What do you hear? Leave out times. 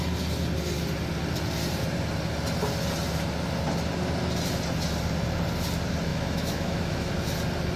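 Hitachi Zaxis 200 excavator's diesel engine running steadily under digging load, with occasional short clanks.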